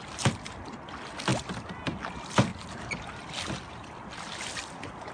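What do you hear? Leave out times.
Kayak paddling: a double-bladed paddle dipping and splashing into the water stroke after stroke.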